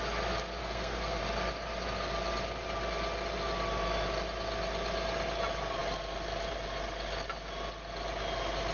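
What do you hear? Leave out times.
Massey Ferguson tractor's diesel engine running steadily under load while pulling a reversible plough, with a steady high whine over the engine note.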